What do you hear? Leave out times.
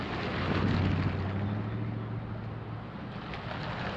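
Two vehicles driving past close by, one after the other, with engine and tyre noise.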